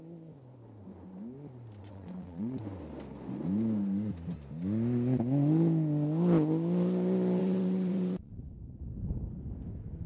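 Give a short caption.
Can-Am side-by-side competition buggy driven hard on dirt: the engine revs up and down repeatedly through gear changes and throttle lifts.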